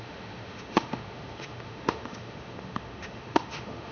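Tennis rally on a hard court: sharp pops of the ball striking racket strings and bouncing on the court, three loud ones roughly a second or more apart, with fainter ticks between them.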